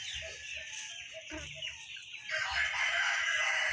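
A rooster crowing: one long call that starts about two and a half seconds in and falls away at the end.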